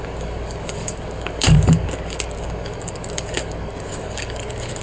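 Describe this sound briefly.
A package being handled and opened by hand: scattered clicks and crackles.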